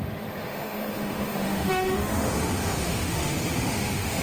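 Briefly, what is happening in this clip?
GWR Hitachi Intercity Express Train (Class 800 series) running through the station at speed. The rush of wheels and running noise builds as it approaches.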